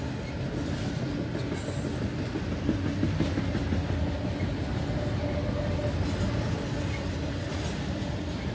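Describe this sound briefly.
Double-stack intermodal freight train rolling past at close range: a loud, steady rumble of steel wheels on rail.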